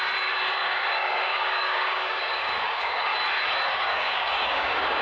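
Boeing 767-400's twin turbofan engines running at low taxi power: a steady jet whine with a thin high tone held throughout.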